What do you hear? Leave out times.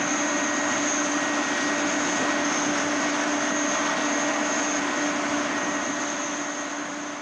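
Firefighting hoses spraying water at full flow, a loud steady rush, over a running engine with a steady pump-like whine.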